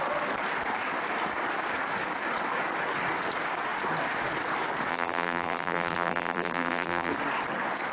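Audience applauding, a dense, even clatter of many hands clapping that holds steady and begins to fade near the end.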